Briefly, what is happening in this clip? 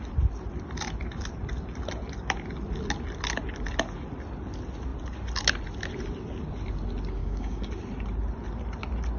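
Bull terrier chewing and tearing at a whole raw chicken: irregular wet crunches and clicks, a few louder than the rest.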